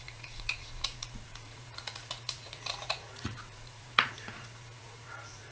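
Light plastic clicks and taps as a small plastic bottle is handled and uncapped, with one sharper tap about four seconds in as it is set down on the paper towel. A steady low hum runs underneath.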